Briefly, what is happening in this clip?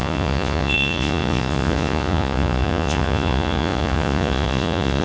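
Steady low rumble of outdoor street traffic.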